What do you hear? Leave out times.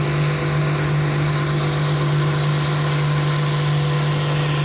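Ford TW-25 tractor's 6.6-litre six-cylinder diesel running flat out under full load while pulling a weight-transfer sled, a high whine sitting over the steady engine note.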